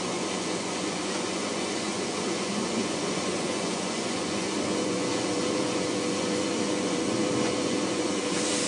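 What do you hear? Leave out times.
Steady running noise inside a moving passenger train carriage, a rolling rumble and hiss.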